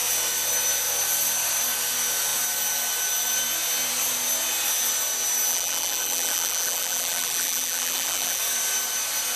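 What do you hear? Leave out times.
Small electric RC helicopter in flight, its motor and rotor giving a steady high-pitched whine that holds a near-constant pitch.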